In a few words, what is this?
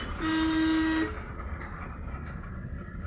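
vehicle horn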